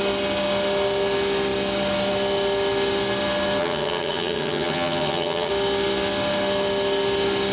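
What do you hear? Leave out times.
CNC machining-centre spindle thread milling a hole with a single-row disc thread mill.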